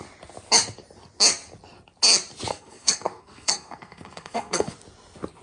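Golden retriever puppy chewing and ripping at a stuffed plush duck toy: a run of short, sharp, noisy bursts, about one or two a second.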